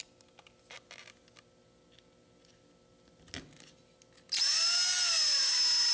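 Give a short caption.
A few faint handling clicks.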